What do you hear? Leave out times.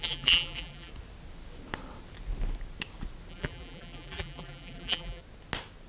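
Close-miked ASMR mouth sounds: lips coated in gloss smacking and parting with sharp, wet clicks, irregularly spaced, a dozen or so louder ones among softer ones.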